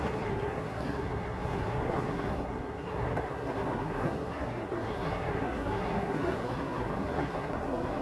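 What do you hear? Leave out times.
Intermodal freight train cars rolling past close by.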